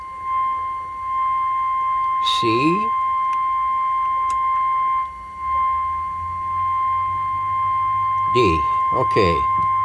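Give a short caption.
Steady test tone from the Zenith 7S529 radio's speaker, with a low hum under it: the modulated 455 kc signal-generator signal used for IF alignment, here being peaked stage by stage.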